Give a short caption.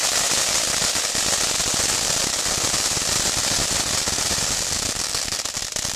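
Two ground fountain fireworks spraying sparks with a steady, dense, loud hissing crackle.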